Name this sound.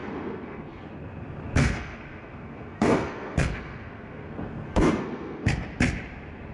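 fireworks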